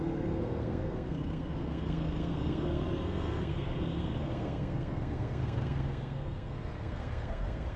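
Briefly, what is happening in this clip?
City street traffic heard from a moving car: steady engine and road rumble with vehicles and motorcycles around, and brief car-horn toots in the latter part.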